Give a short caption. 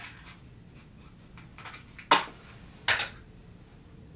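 Scattered knocks, clicks and short clatters of small studio objects being picked up and set down on wooden surfaces.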